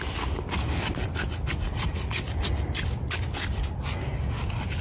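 A stick jabbed into wet concrete mix around a post set in its hole, making soft gritty scrapes and clicks, a few a second, as the concrete is worked down around the post.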